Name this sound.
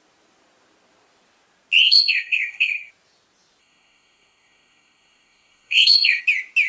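thrush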